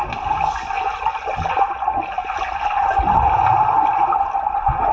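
Muffled underwater rushing and bubbling of a swimming pool, picked up by a submerged camera, with low rumbles and a few dull knocks as two people move and pull off clothes on the pool floor.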